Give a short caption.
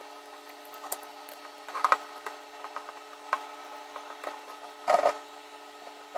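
Hands handling a Nikon D4 camera body and pressing its new rubber front grip into place: scattered small clicks.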